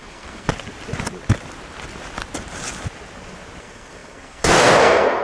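Two shotgun shots about a second and a half apart, each loud with a trailing echo that fades over about a second. Light rustling and ticks come before them.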